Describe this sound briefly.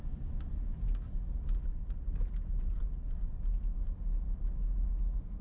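Road noise inside a moving car on a wet road: a steady low rumble of tyres and engine, with small ticks and rattles scattered throughout.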